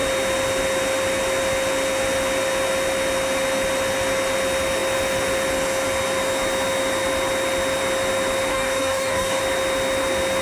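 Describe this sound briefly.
Electric air blower running at full speed: a steady motor whine over a rush of blown air.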